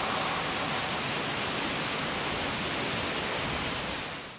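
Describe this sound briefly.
Waterfall.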